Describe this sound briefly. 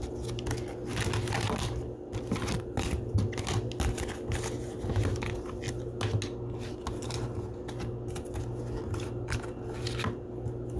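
Irregular clicks and taps of rigid plastic top loaders holding trading cards being handled and stacked on a table, over a faint steady hum.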